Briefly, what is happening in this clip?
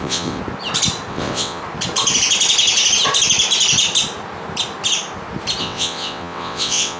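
House sparrows chirping: a quick series of short, sharp chirps.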